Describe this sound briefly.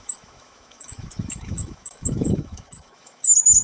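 Wild birds calling: small birds chirp at a very high pitch throughout.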